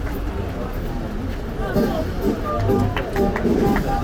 charles brigde prague - a walk over charles bridge
Prague, Czech Republic, 9 August 2008, 16:41